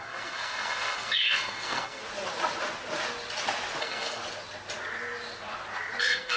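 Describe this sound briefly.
Pet budgerigars chattering softly.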